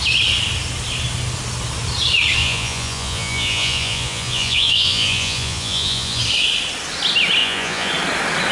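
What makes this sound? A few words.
bird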